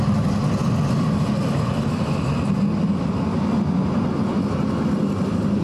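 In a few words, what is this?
vehicle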